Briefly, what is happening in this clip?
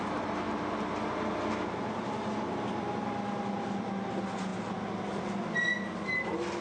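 Cabin sound of a Dennis Arrow bus with a ZF automatic gearbox, its engine and gearbox whine rising and falling in pitch as it changes speed.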